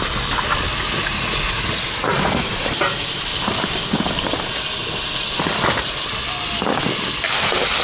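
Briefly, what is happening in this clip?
Giant freshwater prawns sizzling as they fry in hot mustard oil in a wok, with a metal spatula stirring and knocking against the pan.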